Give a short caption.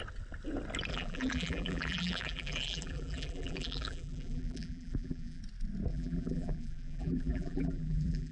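Underwater recording of water gurgling and sloshing around the camera, with many sharp clicks and knocks while a speared fish is worked on the spear shaft.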